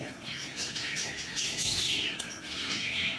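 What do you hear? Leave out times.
Close-up mouth sounds of people eating rice by hand.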